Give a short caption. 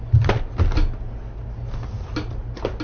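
Small cardboard hobby boxes of trading cards being gathered, knocked together and set down on a rubber mat.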